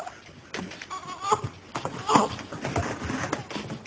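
A baby babbling, a few short wavering vocal sounds.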